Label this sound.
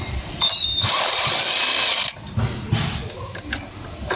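power drill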